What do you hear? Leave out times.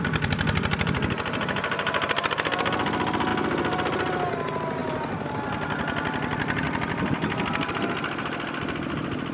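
Single-cylinder diesel engines of Kubota two-wheel walking tractors chugging under load as several of them pull trailers of rice sacks past one after another, the sound swelling and easing as each one comes close and moves on.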